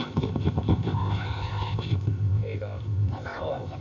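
A steady, even low motor hum, with young children's voices chattering over it in the first second and again near the end.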